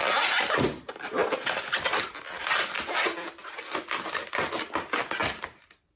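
Inflated latex modelling balloon being twisted and handled: irregular squeaking, rubbing and creaking of the latex in repeated bursts, which stop briefly near the end.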